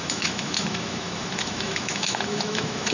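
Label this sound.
clicks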